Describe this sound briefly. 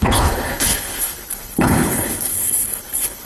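Heavy atlas stones thudding onto a wooden platform and onto the floor, each impact loud and echoing in a large metal-clad shed.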